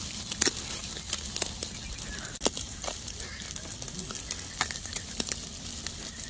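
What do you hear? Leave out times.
Carp pieces on skewers sizzling over charcoal, with scattered sharp pops and crackles as the fish fries.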